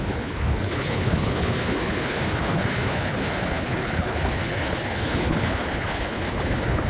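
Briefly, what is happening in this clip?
Sea surf washing against a rocky shore, with wind buffeting the microphone.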